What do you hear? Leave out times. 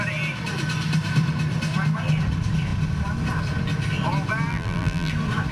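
Motion-simulator ride soundtrack of a spacecraft landing: a steady low rumble as the craft slides along the runway.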